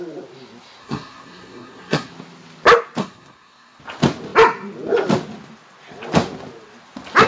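A dog barking repeatedly, short single barks about once a second with short pauses between.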